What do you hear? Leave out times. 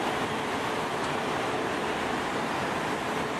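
Steady road traffic noise from cars and a bus passing along a city street.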